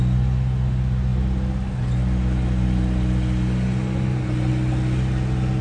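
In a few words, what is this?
bulldozer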